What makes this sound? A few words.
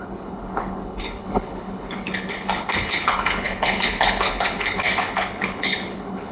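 fork and bowl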